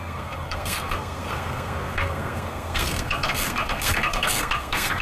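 Hand ratchet clicking as it tightens the U-bolt nuts on a pickup's rear axle, working back and forth between them. A few scattered clicks come first, then a quick run of clicks from about three seconds in.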